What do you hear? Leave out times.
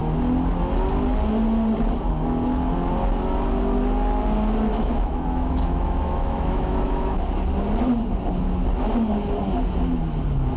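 BMW E30 318is's four-cylinder engine from inside the cabin, driven hard through the gears: the revs climb.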